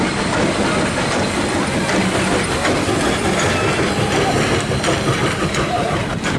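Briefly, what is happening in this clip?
A steam-hauled train of passenger carriages rolling slowly through the station, wheels clicking over the rail joints, with wind buffeting the microphone.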